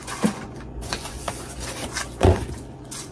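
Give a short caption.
Groceries being unpacked from a cardboard box and set on refrigerator shelves: scattered light clicks and knocks of plastic containers.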